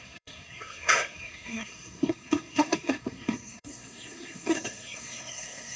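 Steel spatula and lid clinking and knocking against a steel kadai while curry cooks. The taps are short and scattered, with a quick run of them between about one and a half and three and a half seconds in.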